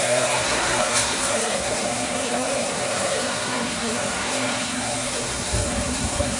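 Strong hurricane wind blowing steadily, with gusts buffeting the phone's microphone about five and a half seconds in, over a steady low hum.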